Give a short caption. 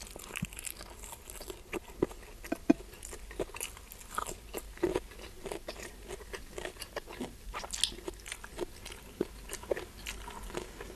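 Close-miked chewing of sauced crispy fried chicken and rice, with irregular wet clicks and crackles of the coating between the teeth.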